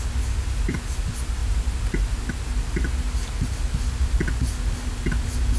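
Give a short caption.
Scattered short clicks from a computer's pointer being clicked while selecting and dragging a file, about eight at uneven intervals, over a steady low hum.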